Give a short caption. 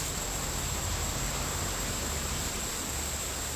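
Steady outdoor background hiss with a low rumble underneath and a thin, constant high whine. No distinct knocks or snaps stand out.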